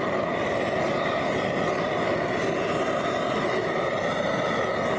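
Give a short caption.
An engine running steadily and loudly at an even pitch, with no change in speed.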